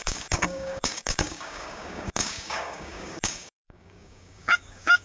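Goose honks: a stretch of sharp, quick clucks at first, then about six evenly spaced honks near the end.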